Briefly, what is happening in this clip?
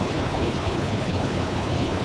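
Small waterfall pouring into a rocky pool: a steady rush of falling and splashing water.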